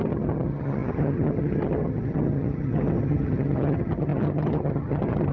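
Wind buffeting the microphone of a camera mounted on a moving motorcycle, with the motorcycle's engine running underneath.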